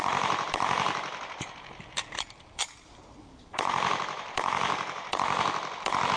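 Pistol shots in quick strings, each sharp crack trailing off in echo. Two shots come near the start, then a pause with a few fainter sharp cracks, then four more shots at about one every three-quarters of a second.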